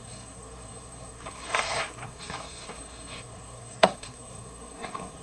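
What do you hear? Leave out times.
A sheet of printer paper rustling as it is handled and laid flat on a desk.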